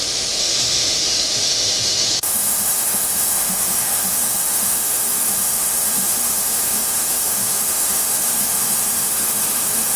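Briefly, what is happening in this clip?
Air-fed mini touch-up spray gun hissing as it sprays white paint onto a turning steel wheel, over a steady machine hum.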